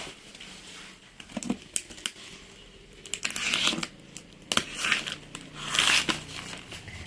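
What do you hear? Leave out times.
Cardboard cartons being handled and shifted, with crinkling of plastic wrap and packing tape and rustling paper in uneven bursts.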